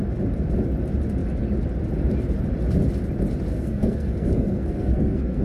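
Steady low road and engine rumble heard inside a moving bus cabin on the highway, with an occasional faint tick or rattle.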